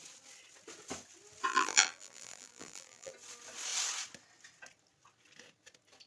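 Plastic manual citrus juicer knocking and scraping as orange halves are pressed and twisted on its reamer: a few knocks about one and two seconds in, and a longer scraping rub around four seconds.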